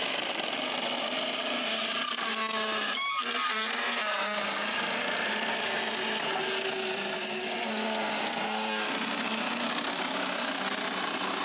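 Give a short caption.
Traditional sugarcane mill with wooden gear rollers running under power: a loud, steady mechanical din with a constant hum.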